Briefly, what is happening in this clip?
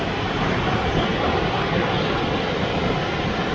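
Wind buffeting the microphone while cycling, a steady loud rush with low rumbling flutter.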